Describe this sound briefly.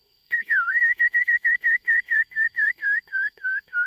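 A songbird singing bouts of clear, repeated whistled notes.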